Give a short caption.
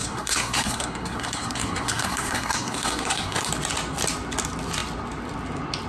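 Foil Pokémon trading-card booster pack being torn open and its cards pulled out: a run of small irregular crinkles and clicks from the wrapper and card edges.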